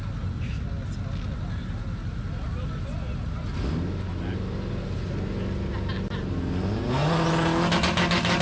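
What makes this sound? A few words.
car engine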